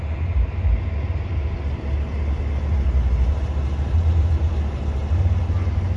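Wind buffeting the microphone as a low, uneven rumble, over a steady rush of noise from the flowing river.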